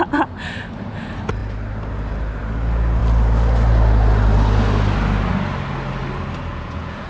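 A car overtaking a bicycle: engine hum and tyre noise build over a couple of seconds, are loudest about halfway through, then fade as the car pulls away ahead.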